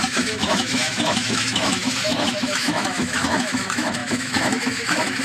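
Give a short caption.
18 hp Kala Desi diesel engine running steadily, with an even, regular beat.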